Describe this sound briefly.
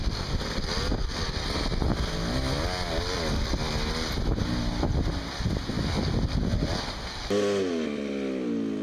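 Dirt bike engine revving hard under load on a steep rocky climb.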